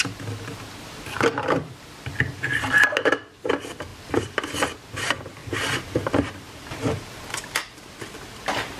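Ice cubes rattling and scraping inside a plastic tumbler as a straw stirs an iced latte, in a run of short strokes about one or two a second.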